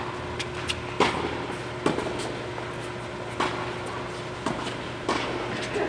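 Tennis balls struck by rackets and bouncing on a hard indoor court during a doubles point. It opens with the serve, the loudest hit, followed by a string of sharp hits about a second apart over a steady background hum.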